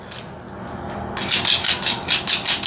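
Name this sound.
toy rattle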